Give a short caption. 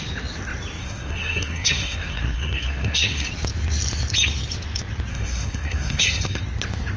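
Small birds chirping, short high calls scattered through, over a low steady rumble.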